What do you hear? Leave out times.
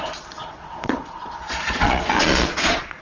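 Small dog biting and chomping at a firm slice of fruit held in a hand.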